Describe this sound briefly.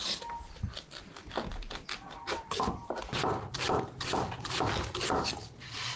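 Knife chopping on a wooden cutting board.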